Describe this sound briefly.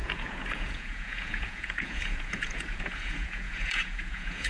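Wind buffeting the microphone with a steady low rumble.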